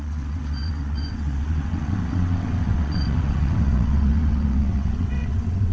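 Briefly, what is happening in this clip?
Ricomax metal detector giving short beeps, some high-pitched and some lower, as a dime is moved toward its search coil. Under the beeps.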